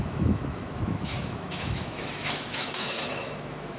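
Metal clinks on a stainless steel saucepan of boiling milk tea: a low rumble of handling, then several sharp clinks in the second half, the one about three seconds in ringing briefly.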